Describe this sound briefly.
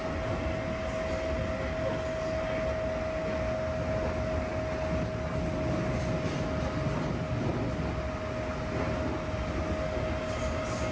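Interior running sound of a JR East 211 series 0 electric train with field-added excitation control: the steady rumble of wheels and running gear, with a constant tone held at one pitch over it.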